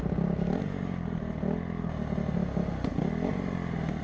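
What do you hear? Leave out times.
Honda CRF250 dirt bike's single-cylinder four-stroke engine running off-road, its pitch rising and falling as the throttle opens and eases. Clattering and scraping knocks run throughout.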